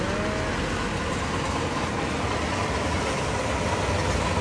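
Tractor diesel engine running steadily at close range, as heard from the driver's seat.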